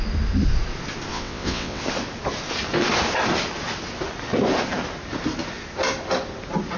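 A loud low rumble of the camera being handled, then rustling clothing and scattered knocks and creaks as a man climbs onto the seat of a Ford AA doodlebug. There are a few sharper thumps near the end.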